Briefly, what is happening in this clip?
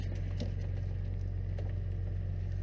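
A fishing boat's engine running at a steady low hum, with scattered knocks and rattles from wire-mesh fish traps being hauled aboard and handled.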